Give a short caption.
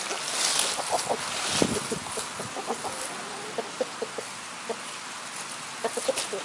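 Free-ranging hens clucking in short scattered notes.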